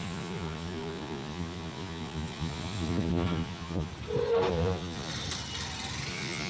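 Motorcycle engine running as a motorbike rides down the ferry's ramp and passes close by, over a steady low hum of vehicle engines. A short horn toot about four and a half seconds in.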